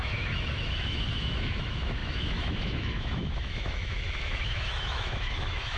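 Electric motor whine of a LOSI Promoto MX RC dirt bike, wavering up and down with the throttle, under heavy wind rumble on the on-board GoPro's microphone.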